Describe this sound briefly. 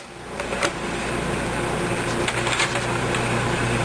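A steady mechanical hum with hiss, like a fan or electrical hum, overlaid by scattered sharp clicks and knocks.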